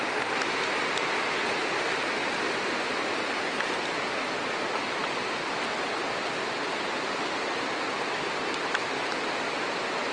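Steady rushing noise that stays even throughout, with a few faint ticks.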